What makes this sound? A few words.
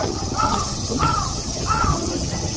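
crow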